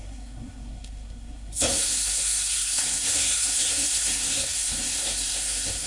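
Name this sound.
frying food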